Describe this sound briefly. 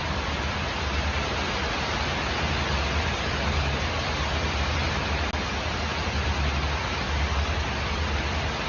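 Steady rain falling on a tin roof, an even hiss with a low rumble underneath.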